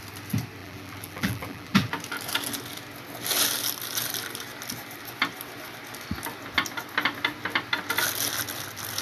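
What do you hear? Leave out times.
Kitchen knife filleting a whole red tilapia on a wooden cutting board: repeated rasping strokes of the blade through skin and along the bones, with many scattered clicks.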